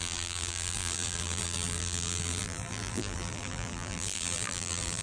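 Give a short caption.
Thin rice batter sizzling on hot cast-iron pans as it is ladled on, with a few light clinks of a ladle against a steel pot.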